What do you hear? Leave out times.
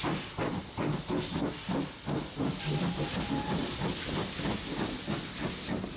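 Steam locomotive starting away: steam hissing.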